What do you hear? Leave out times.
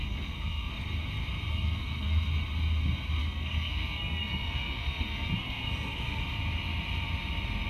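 Model BR 231 diesel locomotive's sound decoder playing a steady diesel engine running sound from its small speaker, with a low hum underneath.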